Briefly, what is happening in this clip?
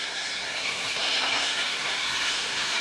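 Steam-hauled passenger train running past on curving track, its wheels squealing against the rails over the rumble of the carriages.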